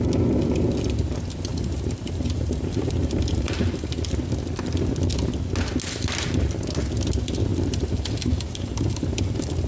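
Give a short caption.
Log fire crackling: irregular sharp pops and snaps over a low steady background.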